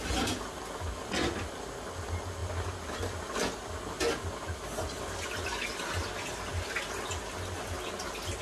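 Kitchen sounds: four sharp knocks of kitchenware in the first half, over a faint, steady watery sound.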